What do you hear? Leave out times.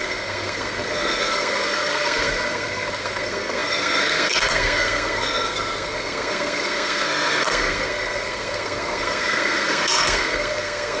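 Electric hand mixer running steadily, its beaters working a thick mixture in a stainless steel bowl.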